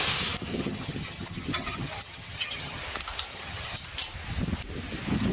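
Rain falling with a steady hiss, with wind and handling rumble on the microphone and a few small clicks and rustles.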